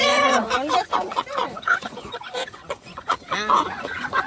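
Domestic chickens clucking and calling over one another, a run of pitched calls with short clicks among them.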